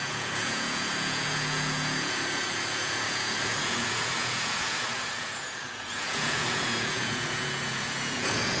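A HiKOKI corded electric drill running steadily with a whine as a long homemade bit made from 8 mm rebar bores through a wooden window frame. The motor slows briefly about five and a half seconds in under the load, then picks up again.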